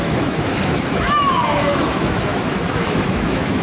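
Butterfly swimmers splashing against the steady hubbub of an indoor pool during a race. About a second in, a spectator shouts once, a long call falling in pitch.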